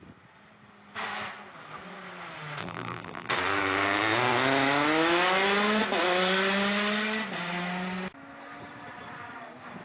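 Rally car engine at high revs: its note falls, then climbs steeply as the car accelerates, with a brief dip at a gear change. The sound breaks off suddenly about eight and a half seconds in.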